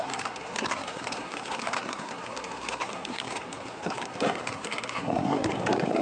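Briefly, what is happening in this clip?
Bicycle rolling over wooden boardwalk planks, with irregular rattling clicks as the wheels cross the plank joints.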